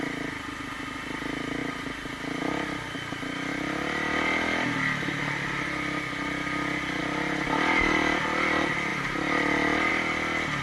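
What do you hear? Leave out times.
Honda CRF250L's single-cylinder four-stroke engine running as the dirt bike is ridden, its pitch repeatedly rising and falling with throttle and gear changes.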